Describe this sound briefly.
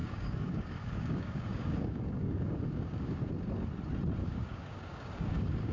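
Buses driving past and pulling away: the engines run with tyre noise, and there is a hiss of air brakes.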